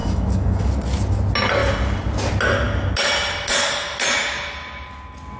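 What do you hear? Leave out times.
Hammer blows on a steel block, driving a steel sleeve along a hollow bar on a scraper bail arm. There are about six sharp metallic strikes at uneven intervals, each with a short ring.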